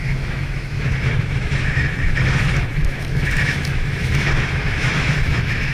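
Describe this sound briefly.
Snowboard sliding and carving over packed snow, a steady hiss that grows louder and eases off as the rider turns, with a low wind rumble on the microphone underneath.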